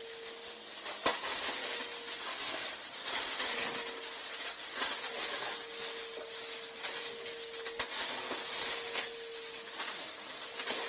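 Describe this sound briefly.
Bissell upright vacuum cleaner running over a shag rug: a steady motor whine under a loud airflow hiss, with frequent rattling clicks and crunching as sequins, beads and other small hard debris are sucked up through the nozzle.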